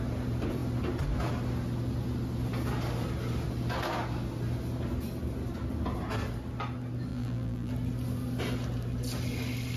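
Several separate knocks and clatters, the loudest about a second in, over a steady low hum; a hiss builds near the end.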